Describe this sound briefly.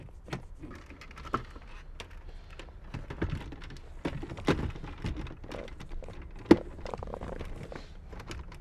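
Plastic dash trim and a radio chassis being handled and pressed into a Jeep Grand Cherokee dashboard: irregular knocks, rustling and clicks, with a few sharp snaps as the trim bezel is pushed home.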